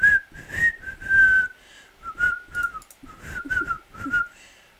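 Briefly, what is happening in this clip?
A person whistling into a close microphone: a string of about a dozen short notes wandering up and down a little in pitch, each with a puff of breath on the microphone.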